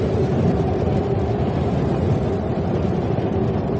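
Steady low cinematic rumble with a held mid-pitched tone, starting abruptly just after the beginning: the opening drone of an intro soundtrack.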